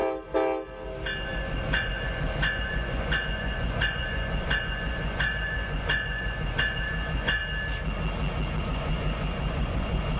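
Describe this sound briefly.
Freight diesel locomotive horn giving a few short, loud blasts.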